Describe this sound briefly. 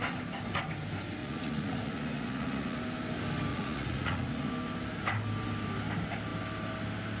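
Tracked excavator's diesel engine running steadily as its grapple tears into a wooden, shingled roof.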